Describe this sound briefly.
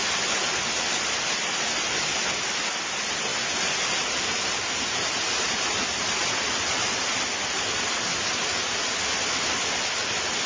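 Rushing water of a mountain stream tumbling over rocks.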